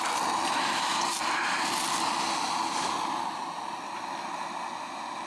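Gas-canister camping stove burner running under a pot of water, a steady hiss that eases slightly after about four seconds, with a few short crackles.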